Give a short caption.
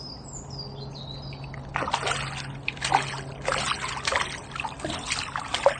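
A hooked tench splashing and swirling at the surface close to the bank as it is played.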